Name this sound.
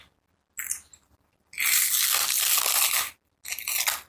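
plastic wrap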